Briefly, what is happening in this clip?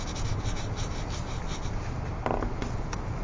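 Graphite pencil shading on drawing paper.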